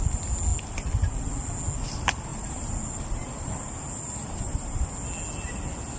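Insects keep up a steady high-pitched drone over a low rumble, with a few soft thumps early on and one sharp click a little over two seconds in.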